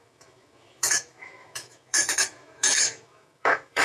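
Metal spoon clinking against a glass bowl and a steel mixer-grinder jar as cocoa powder is spooned in: a string of short, sharp clinks, louder toward the end.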